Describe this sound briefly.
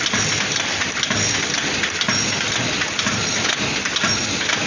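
Automatic vertical pouch packing machine for snacks running: a dense, steady mechanical clatter.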